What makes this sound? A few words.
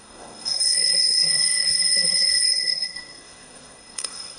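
bell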